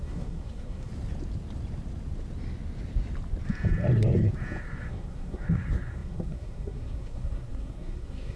sent at 09.03.2011 23:00
Dogs, Michael, tent
Bolu Province, Turkey, 12 July 2010, 22:57